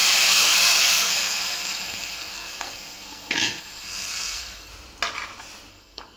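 Boiled chickpeas and their cooking water poured into hot oily masala in a metal kadhai, setting off a loud sizzle that fades away over a few seconds. A utensil knocks against the pan about three and a half seconds in, followed by a few lighter clicks as the mixture is stirred.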